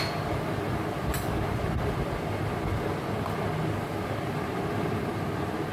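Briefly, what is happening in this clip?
Steady kitchen room noise with a low hum, crossed by a few light clicks.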